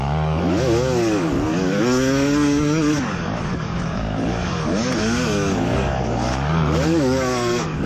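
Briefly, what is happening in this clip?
Off-road vehicle engine on the throttle, revving up and down over and over.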